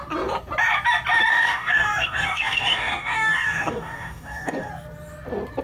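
Gamecock roosters crowing, several calls overlapping, loudest in the first half.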